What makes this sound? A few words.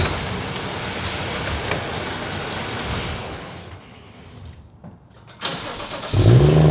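car engine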